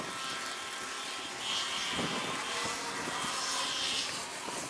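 Electric motor and propeller of a 59-inch radio-control biplane whining thinly and steadily in flight, swelling a little twice as the plane manoeuvres.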